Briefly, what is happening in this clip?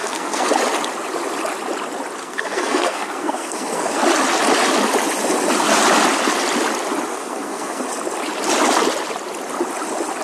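Swimming-pool water splashing and churning around a camera that is partly submerged, in irregular surges with bursts of bubbling.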